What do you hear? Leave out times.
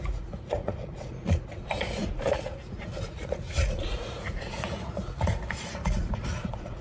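Snowmobile recoil starter being wound by hand, its rope and pulley worked inside the metal housing to pre-wind the rewind spring: faint scattered clicks, taps and rubbing.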